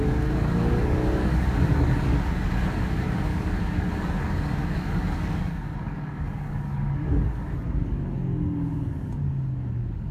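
2016 Audi S6 twin-turbo V8 heard from inside the cabin while driving. The revs climb briefly at the start, hold steady, then the engine eases off and gets quieter about six seconds in as the car slows.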